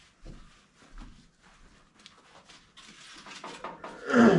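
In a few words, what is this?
paper towel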